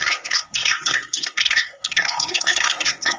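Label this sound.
chimes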